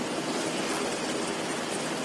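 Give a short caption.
Navy Seahawk helicopter's rotors and turbine engines running steadily while it hovers with a slung cargo load during vertical replenishment.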